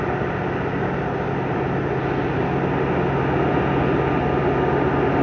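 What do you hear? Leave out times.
A VIA Rail F40PH-2 diesel locomotive, its EMD two-stroke V16 engine running steadily as the passenger train approaches, growing louder throughout.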